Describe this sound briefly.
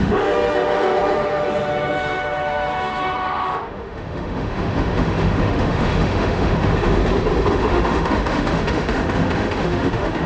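Diesel locomotive horn on the lead unit, Norfolk Southern SD70ACC 1810, sounding the grade-crossing signal: long, long, short, long, over the steady drone of the locomotives' diesel engines.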